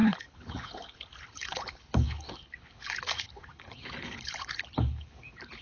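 Double-bladed kayak paddles dipping and pulling through calm water, with water trickling off the blades and a few dull knocks in between.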